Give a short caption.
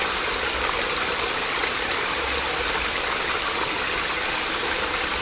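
A small mountain stream running steadily, a continuous even rush of flowing water.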